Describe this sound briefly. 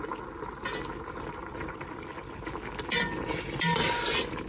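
Metal spoon stirring tomato paste into tomato sauce in a stainless steel pot, scraping and clinking against the pot's sides.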